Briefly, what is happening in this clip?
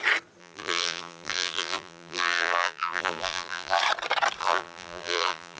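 Metal spoon scraping and stirring in a bowl, mixing rice flour and water into a batter.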